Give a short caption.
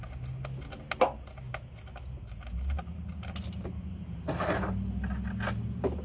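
Light clicking and rattling of hand tools and plastic parts on top of an engine as an ignition coil pack is unbolted and pulled and a socket is worked into the plug well, with quick runs of clicks like a ratchet and a few louder knocks.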